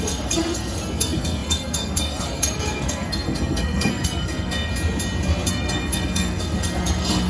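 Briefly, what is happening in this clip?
Loaded gravel hopper cars of a freight train rolling steadily past at a grade crossing, their steel wheels clacking over the rail joints in a continuous low rumble. The crossing's warning bell rings rapidly over it.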